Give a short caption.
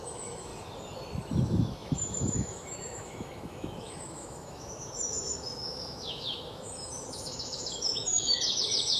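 Forest birds calling.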